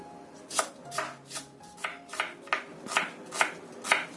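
Kitchen knife slicing shallots thinly on a wooden cutting board. Each cut ends in a sharp knock of the blade on the board, about two to three a second, unevenly spaced.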